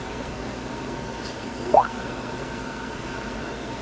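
A Samsung Galaxy Tab 3's touch-feedback sound as an on-screen button is tapped: a single short rising blip about halfway through, over faint room tone.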